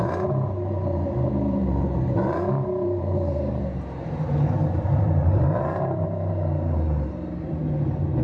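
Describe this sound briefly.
V8 pickup truck engine accelerating hard under full throttle. The pitch climbs with the revs and drops back at each upshift, several times in a row.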